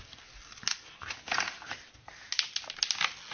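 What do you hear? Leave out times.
Diamond painting canvas crinkling and rustling as it is handled and turned over, a run of irregular crackles.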